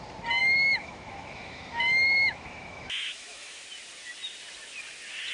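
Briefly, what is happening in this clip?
Bird calls.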